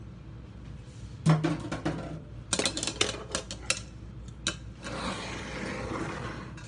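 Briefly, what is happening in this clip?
Kitchenware being handled at the stove: clinks and knocks of a pot, metal tongs and a glass bowl.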